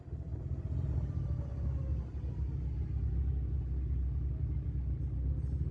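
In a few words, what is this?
motorcycle engine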